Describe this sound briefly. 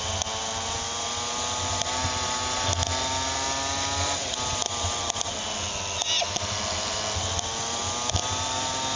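Go-kart engine at racing speed, recorded from on board over a steady hiss.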